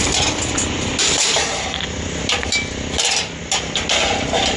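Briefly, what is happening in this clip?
Wire-mesh crab pot clattering onto a pile of scrap wire and metal in a pickup bed.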